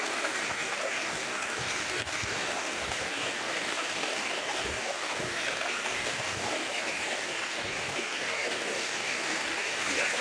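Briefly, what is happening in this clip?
Shallow rocky river flowing fast over stones.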